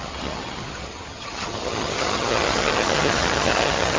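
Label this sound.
ocean waves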